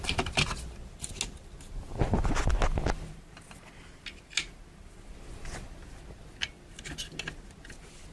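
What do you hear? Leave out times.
Clicks, taps and light clatter of laptop parts, screws and tools being handled.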